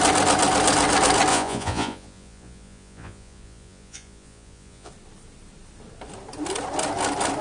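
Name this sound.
sewing machine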